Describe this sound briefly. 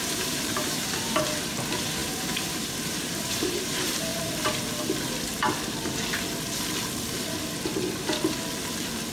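Sliced onions sizzling in hot oil in a pressure cooker pot.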